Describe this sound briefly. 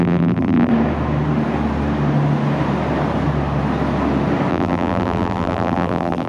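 Twin turboprop engines and propellers of an ATR 72-212(F) at takeoff power as it climbs away.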